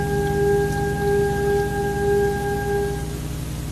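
A quiet, sustained keyboard pad note: one pure, steady tone with octaves above it, fading out a little over three seconds in, over a steady low hum.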